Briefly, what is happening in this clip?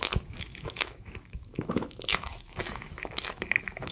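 A person biting and chewing sweet bread, with a close, irregular run of many short mouth clicks and smacks.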